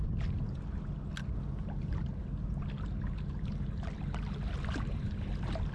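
Steady low wind rumble on the microphone, with the sea lapping at the rocks and a few light clicks scattered through.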